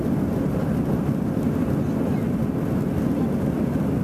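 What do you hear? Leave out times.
Airbus A319 cabin noise during the climb after takeoff: the engines and rushing air heard from inside the passenger cabin as a deep, even rumble that holds steady throughout.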